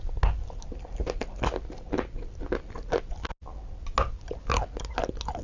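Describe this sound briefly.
Close-miked biting and chewing of a crumbly chalk lump coated in brown paste.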